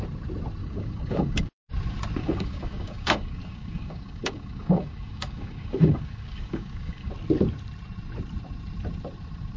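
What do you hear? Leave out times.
Wind buffeting the microphone on an open boat, a steady low rumble.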